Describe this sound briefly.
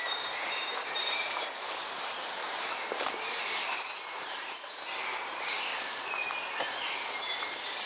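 Several songbirds singing at once, a dense mix of overlapping high chirps, trills and warbling phrases with no break, over a faint steady hiss.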